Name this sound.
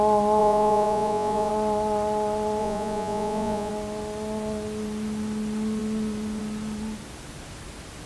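chanting voice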